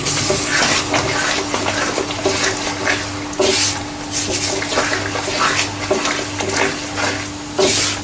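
A spatula stirs thick besan halwa batter in a non-stick pan, with the sugar syrup just being mixed in. It makes soft squelching, scraping strokes, irregular, about one or two a second.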